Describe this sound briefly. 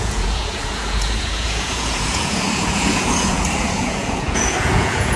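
Street traffic running steadily, with low rumble and passing vehicles.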